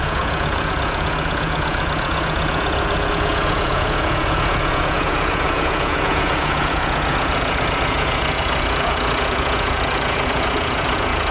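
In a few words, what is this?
engine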